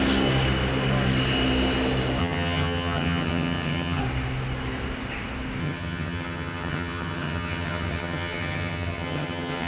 Paviljoensgracht Den Haag, Netherlands - Evening traffic
Cars, bikes, voices, birds moving along the "gracht" Binaural Soundman mics.
Zuid-Holland, Nederland